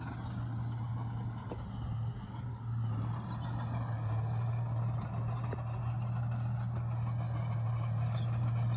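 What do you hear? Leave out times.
Diesel engines of heavy earthmoving machinery running steadily, a constant deep hum with shifting engine and mechanical noise above it.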